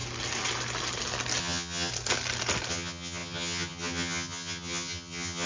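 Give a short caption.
Clear plastic bag crinkling and rustling as it is handled and opened to free a miniature.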